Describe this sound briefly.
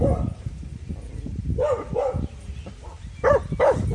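Six-month-old Taiwan dog barking at a stranger: guard barking in short bursts of two or three barks, with brief pauses between the bursts.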